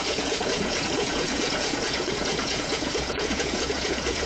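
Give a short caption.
Liquor and cream mixture sloshing rapidly in a glass mason jar shaken by hand.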